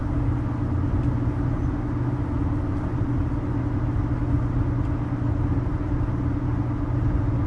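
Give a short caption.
Brastemp Vantage top-load washing machine spinning its drum: a steady motor hum and rumble with no break or change in pitch.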